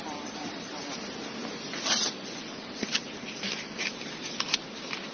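A high-pitched insect call, a rapid run of about five pulses a second lasting nearly two seconds, over a faint steady insect drone. After it come scattered light clicks and rustles, with one sharper click near the end.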